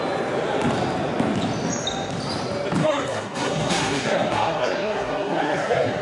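Basketballs bouncing on a hardwood court, with several sharp knocks over a steady background of voices echoing in a large gym.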